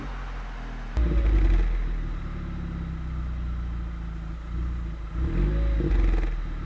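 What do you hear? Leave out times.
Volkswagen Scirocco's engine through a Milltek aftermarket exhaust, revved repeatedly at a standstill: quick throttle blips that rise and fall in pitch, with idle between.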